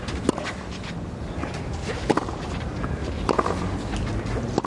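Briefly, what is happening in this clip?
Tennis rally on a clay court.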